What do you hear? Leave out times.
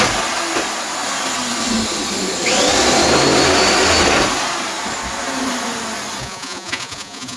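Hand-held electric drill working on aluminium floor panels.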